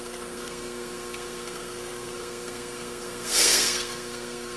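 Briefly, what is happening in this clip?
Steady electrical mains hum in the recording.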